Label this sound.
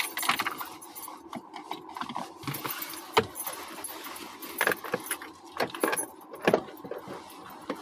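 jingling metal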